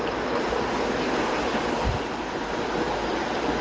Sound effects > Vehicles
tram passing by medium speed2
Tram continuing to pass by in a busy urban environment at a steady medium speed. Recorded from an elevated position near the tram tracks, using the default device microphone of a Samsung Galaxy S20+. TRAM: ForCity Smart Artic X34
tram, transport, urban